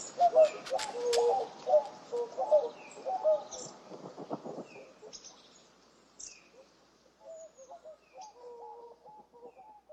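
Birds chirping softly: short falling chirps over a lower warbling call, fading gradually over the last few seconds.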